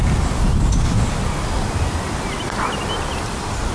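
A single sharp click of a putter striking a golf ball, a little past the middle, against a steady low rumble.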